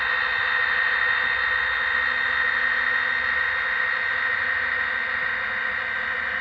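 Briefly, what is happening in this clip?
Model train running past on layout track: a steady whir from the model diesel locomotive's electric motor and the rolling of the hopper cars' wheels, with a steady high whine and a few faint clicks.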